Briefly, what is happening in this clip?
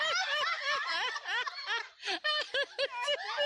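High-pitched laughter from several people.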